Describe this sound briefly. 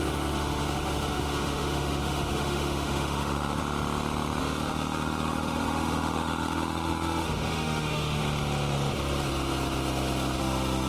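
Kawasaki W800 CAFE's air-cooled 360-degree-crank vertical twin running under way.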